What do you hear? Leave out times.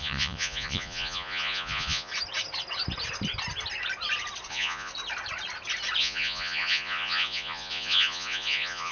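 European goldfinches twittering, a continuous stream of short, high chirps and trills.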